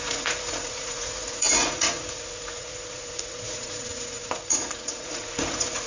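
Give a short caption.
Onions, peanuts, green chillies and curry leaves sizzling in hot oil in an aluminium kadai while a spatula stirs them, scraping and clinking against the pan over and over.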